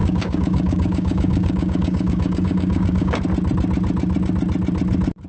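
Fishing boat's engine running steadily, driving the drum net hauler as it reels a fishing net aboard, with two brief clicks along the way. The sound cuts off abruptly near the end.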